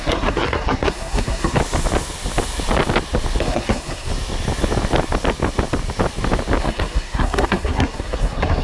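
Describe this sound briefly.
Wind buffeting the microphone of a camera on a moving train, a dense irregular crackle over the train's steady low rumble.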